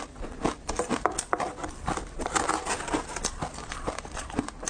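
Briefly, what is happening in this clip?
Close-miked crunching of a frozen ice cake.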